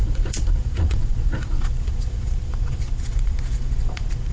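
Baseball trading cards being handled: a stack tapped square on the table, then cards shifted through the hands, giving scattered light clicks and taps over a low steady background hum.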